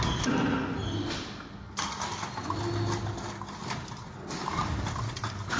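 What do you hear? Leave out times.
Clear disposable polystyrene cups clattering and rustling in irregular bursts as gloved hands sort through them in a plastic bin, over a steady low hum.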